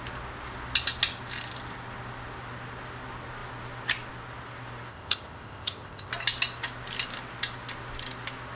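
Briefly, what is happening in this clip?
Half-inch torque wrench ratcheting as main bearing cap bolts are run down to 180 inch-pounds, a string of sharp pawl clicks coming singly and in quick bunches. A steady low hum runs underneath.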